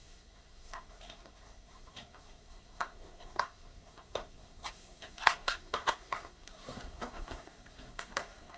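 Screwdriver turning the Phillips screws in the plastic casing of a car tyre pump, with the casing being handled: faint, irregular small clicks and ticks that come thicker in the second half.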